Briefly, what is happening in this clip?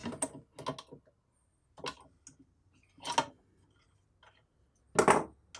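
A handful of sharp plastic-and-metal clicks and knocks.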